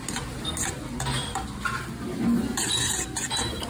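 Stainless steel chopsticks clicking and scraping against a metal bowl while stirring cold noodles in broth: irregular light clicks, with a brief busier clatter about three seconds in.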